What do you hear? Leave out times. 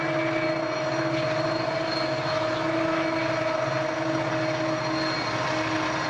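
Southern Pacific diesel locomotives working under load on the eastbound climb, heard across the valley as a steady droning hum with several held tones that waver slightly in pitch.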